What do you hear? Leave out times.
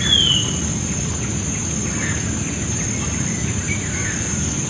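Lakeside dawn ambience.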